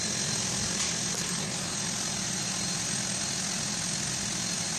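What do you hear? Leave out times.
Steady low drone of shop machinery, like an engine idling.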